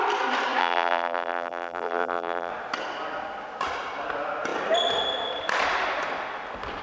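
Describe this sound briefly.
Badminton rally.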